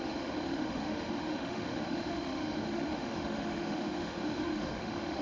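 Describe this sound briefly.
Steady machine drone that holds one level throughout, strongest in the low-middle range, with no separate knocks or changes.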